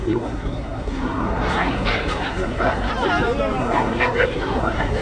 Holland Park, Ilchester Pl, Kensington, London, UK - Holland Park